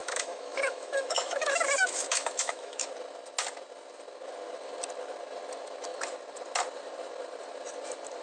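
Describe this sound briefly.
Small clicks, knocks and rattles of parts being handled as fuel injectors are pressed into a plastic intake manifold.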